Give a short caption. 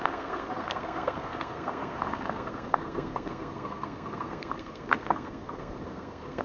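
Dry grass and twigs rustling and crackling as a tiger walks through the undergrowth.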